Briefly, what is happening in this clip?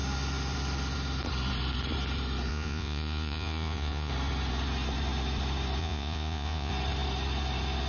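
Heavy 8x8 military truck's diesel engine idling steadily, a deep even hum that does not change in pitch or level.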